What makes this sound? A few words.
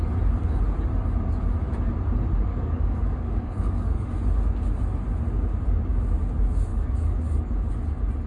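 vehicle interior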